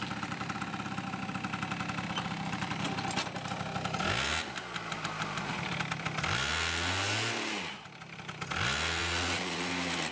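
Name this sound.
scooter engine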